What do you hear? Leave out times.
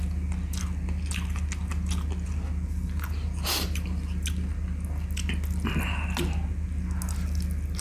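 Close-miked eating sounds: a man chewing and biting braised chicken legs held in his hands, with frequent sharp wet clicks and smacks of lips and fingers. A steady low hum runs underneath.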